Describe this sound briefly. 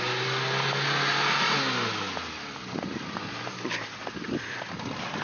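Suzuki Samurai's engine revving as the jeep is driven through snow.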